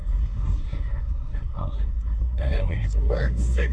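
Steady low road and engine rumble inside a moving vehicle's cabin, with a man's voice over it in the second half.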